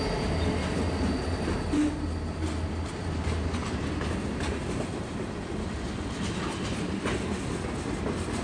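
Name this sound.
freight train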